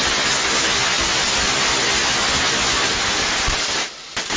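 Novelty fountain firework spraying a column of sparks, giving a loud, steady hiss that drops out briefly near the end.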